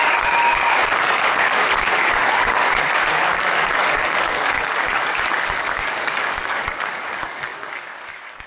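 Crowd applauding, a dense patter of clapping that fades out over the last few seconds.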